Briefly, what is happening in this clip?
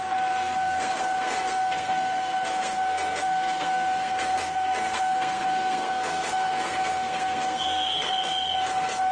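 A level-crossing warning siren holds one steady high tone while a JR 203 series electric commuter train passes, its wheels clattering over the rail joints.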